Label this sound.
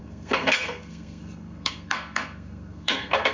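belt grinder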